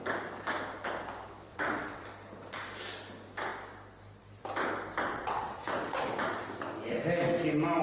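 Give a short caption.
Table tennis rallies.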